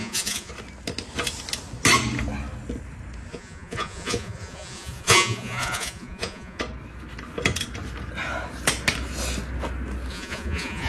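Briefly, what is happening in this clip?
Long-handled wrench working the wheel bolts on a VW Golf Mk4's steel wheel.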